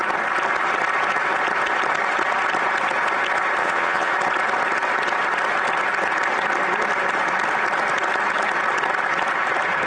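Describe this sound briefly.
A chamber full of members of parliament giving a standing ovation: many people clapping steadily and without a break.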